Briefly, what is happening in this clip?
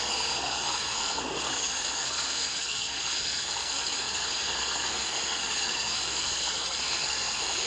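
Sandblasting nozzle running continuously: a steady, loud abrasive-blast hiss, likely stripping steel plate ahead of welding.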